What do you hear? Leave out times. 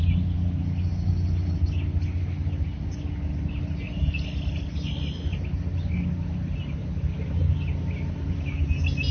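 Small birds chirping and calling.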